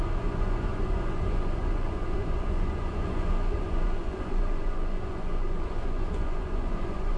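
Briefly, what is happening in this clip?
Interior drone of a London double-decker bus heard from the upper deck: steady engine and road rumble with several held tones.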